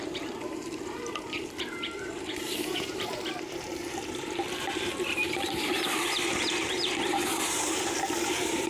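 Mutton pieces sizzling as they start to fry in masala in a hot clay handi, stirred with a metal spatula that clicks and scrapes against the pot. The sizzle grows louder about two and a half seconds in and again past the middle.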